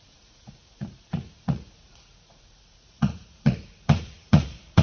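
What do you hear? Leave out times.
Hammer strikes: four lighter taps.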